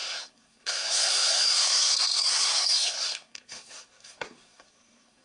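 Electric drill running: a short burst, then a steadier run of about two and a half seconds that stops suddenly. A few light clicks and knocks follow.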